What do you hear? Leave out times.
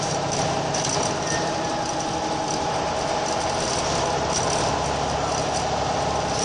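Scania L94UB Wright Solar single-deck bus under way, heard from inside the saloon: the engine and driveline drone with a steady wavering whine, and frequent short rattles and knocks come from the body and fittings.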